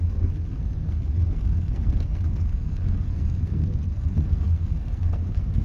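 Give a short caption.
Inside a car driving through heavy rain: a steady low rumble of engine and tyre noise, with rain hitting the roof and windshield as an even hiss and scattered sharp ticks.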